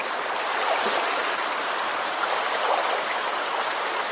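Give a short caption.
Shallow mountain stream running over a gravel bed, a steady rush of water close by.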